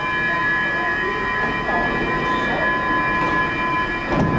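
Stockholm metro train running, with a steady high-pitched squeal of several fixed tones setting in just after the start over the rumbling of the car. A low thump comes about four and a half seconds in.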